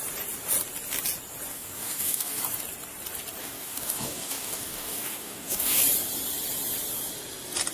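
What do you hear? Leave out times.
Steady rushing noise with repeated rustles and scrapes of something rubbing close against a body-worn camera's microphone.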